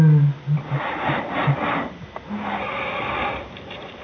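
A person's low voice for the first moment, then breathy, hissy vocal noises in short bursts and one longer stretch, made close to a laptop microphone.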